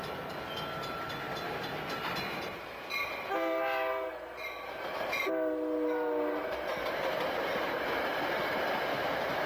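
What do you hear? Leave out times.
CSX diesel freight locomotives and cars passing close by with a steady rumble and wheel noise.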